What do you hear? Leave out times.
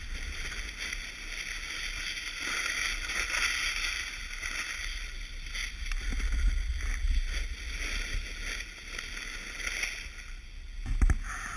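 Snowboard edge scraping and hissing over groomed snow on a downhill run, with wind rumbling on the microphone. Three sharp knocks break in.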